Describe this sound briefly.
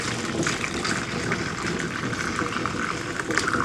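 Hot liquid Jello poured in a steady stream from a saucepan into a plastic tub, splashing and trickling over the headphones inside.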